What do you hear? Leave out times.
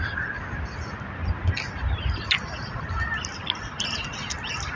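Small birds chirping in short, high calls scattered throughout, over a light outdoor hiss.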